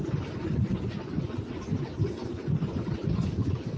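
Low, uneven rumbling noise coming over a video call, with no clear rhythm.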